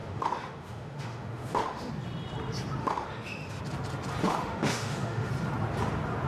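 Tennis ball struck back and forth by rackets in a rally on a hard court: about five sharp pocks, a second and a half or so apart.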